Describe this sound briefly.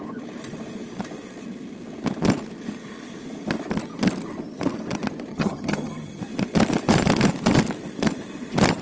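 Bicycle ride in city traffic: steady rolling noise.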